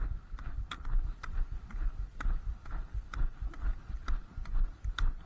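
Footsteps of a brisk walk on a snowy road, about two steps a second, with sharp clicks of Nordic walking pole tips striking packed snow and ice.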